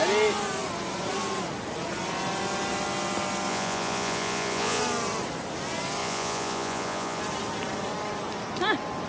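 Small quadcopter drone buzzing in the air, its propeller whine holding steady and then sliding up and down in pitch as it manoeuvres, over the steady rush of a river. A short rising squeak near the end.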